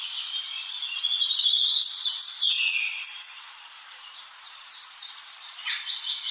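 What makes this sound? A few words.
birds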